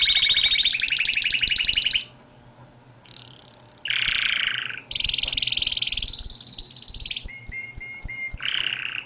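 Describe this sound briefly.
Domestic canary singing.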